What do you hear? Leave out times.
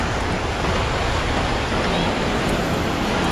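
Wind buffeting the microphone: a steady, loud rush with a deep rumble.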